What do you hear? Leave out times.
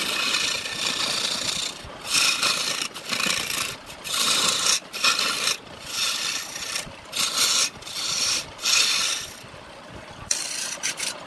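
Turning tool cutting into a log spinning on a wood lathe, scraping off shavings.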